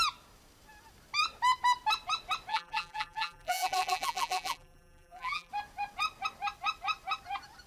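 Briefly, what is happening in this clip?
Geese honking in quick runs of several calls, with short pauses between the runs.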